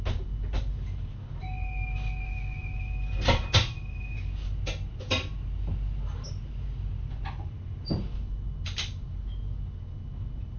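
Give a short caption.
Inside the cab of an NS VIRM double-deck electric train: a steady low hum.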